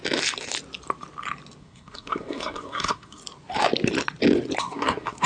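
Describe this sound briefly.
Dry chunks of edible clay being bitten and chewed close to the microphone: runs of crisp, sharp crunches with a couple of short pauses.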